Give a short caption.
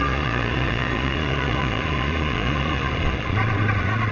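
ATV engine running under way, its pitch drifting gently up and down with the throttle.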